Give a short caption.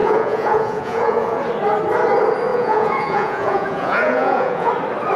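Dogs barking repeatedly, with people talking in the background.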